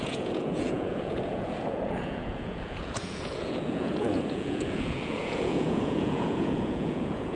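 Ocean surf breaking and washing up a sandy beach, a steady rushing that swells and eases, with wind buffeting the microphone.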